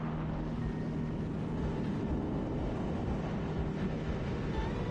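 Boat motor running steadily under way, a constant low hum, with wind rushing over the microphone.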